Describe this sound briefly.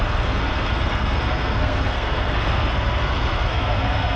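Heavy diesel engines of lowbed semi trucks running steadily: a deep, even rumble with no revving.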